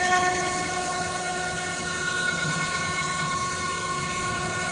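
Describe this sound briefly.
High-speed electric spindle of a 5-axis CNC router machining a wooden chair part: a steady high whine with several overtones over the hiss of cutting.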